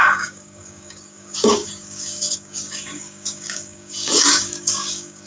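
A metal spoon scraping and stirring granulated sugar into dry broken-wheat daliya in an aluminium pot. It comes as a few short, separate scrapes rather than continuous stirring.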